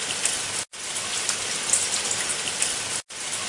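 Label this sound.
water drops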